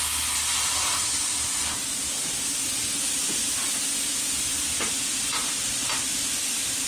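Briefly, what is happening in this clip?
Plasma cutter torch firing.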